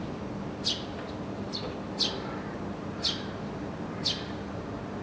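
Eurasian tree sparrow chirping, a series of short, sharp chirps about once a second, each dropping quickly in pitch.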